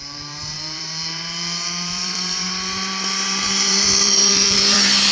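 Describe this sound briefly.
Small engine of a home-built go-quad kart running at high revs through the whole stretch, its pitch climbing as it accelerates and dropping as it slows several times.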